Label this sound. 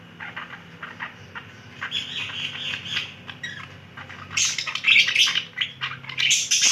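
budgerigar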